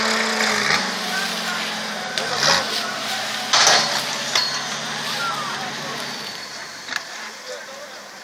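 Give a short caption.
An off-road 4x4's engine revving hard in repeated bursts, its pitch rising and falling as it works its way up a steep, leaf-covered slope.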